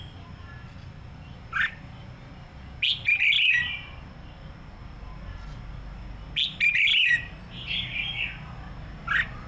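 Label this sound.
bulbul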